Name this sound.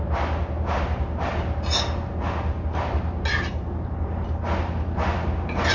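sniffing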